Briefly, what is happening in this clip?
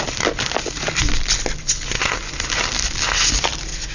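Fingers crushing and pressing through a tub of crumbled gym chalk and cornstarch: a continuous crunching crackle of breaking powdery chunks.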